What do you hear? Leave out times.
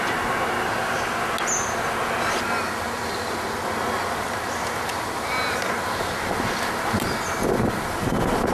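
Heavy earthmoving machinery at a rubble site running with a steady drone. There are a couple of sharp knocks.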